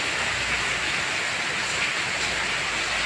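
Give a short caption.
Heavy rain pouring down steadily, an even hiss of rainfall.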